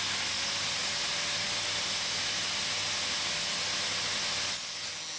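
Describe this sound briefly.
Angle grinder held in a bench vise running at speed with a steady motor whine.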